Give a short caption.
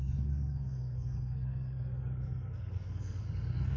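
Four-wheel-drive vehicle driving on the island's sand tracks.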